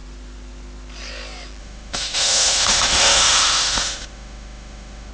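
i-Cybie robot dog's servo motors and gears whirring as it sits down: a short, faint whirr about a second in, then a louder whirr lasting about two seconds with a click in the middle.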